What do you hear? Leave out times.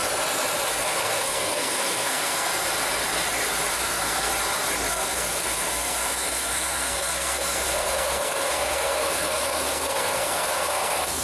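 Dry ice blasting gun firing a steady, unbroken hissing jet of compressed air and dry ice pellets against a car's underbody, stripping off grime.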